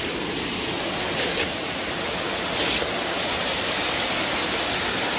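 Steady rushing of a small waterfall cascading between rocks in a mountain stream, its flow light.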